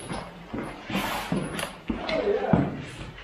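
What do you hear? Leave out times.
Scattered knocks and scrapes of a caver's boots and hands on rock while climbing a muddy flowstone slope on a fixed chain.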